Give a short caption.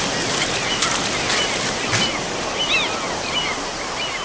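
Outdoor nature ambience: a steady noisy background with many short, high bird calls scattered through it.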